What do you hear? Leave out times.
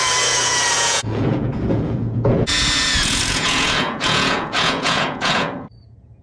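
A DeWalt miter saw runs and cuts through a board.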